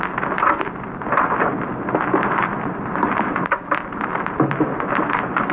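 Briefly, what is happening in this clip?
Crackle and hiss of an old radio transcription recording, with irregular sharp clicks and a few soft knocks scattered through.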